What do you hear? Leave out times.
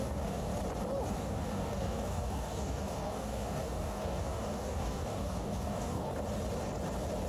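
Trane 90-ton rooftop unit running, heard from inside its air-handling section: the steady rush and hum of the belt-driven centrifugal supply blower and its motor, loud and unchanging.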